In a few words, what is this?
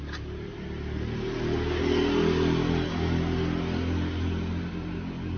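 motor vehicle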